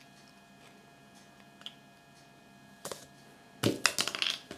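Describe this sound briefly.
Small hard-plastic Kinder Surprise toy figurine being handled and fitted together.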